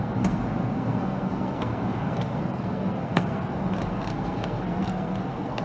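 Steady low background hum and hiss, with a handful of faint, sharp clicks scattered through it, the clearest about three seconds in.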